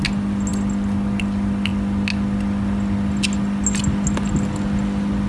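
A small bell on a kitten's collar tinkling in scattered, irregular ticks as the kitten swats and shifts about, over a steady low hum.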